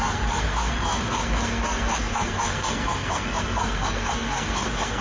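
Pencil hatching on drawing paper: faint, quick, even scratching strokes of graphite, about five a second.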